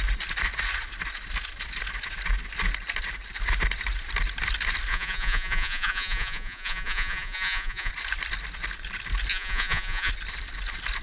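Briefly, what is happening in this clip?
Mountain bike clattering down a rocky, gravelly trail.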